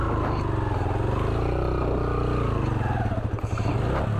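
Yamaha motorcycle's engine running hard under load as the bike climbs a steep, rocky dirt track, its pitch rising and falling with the throttle. A couple of sharp knocks come near the end.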